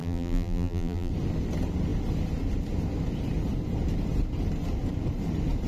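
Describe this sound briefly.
Steady low rumble of road and tyre noise heard inside a moving KamAZ-6282 battery-electric city bus as it cruises.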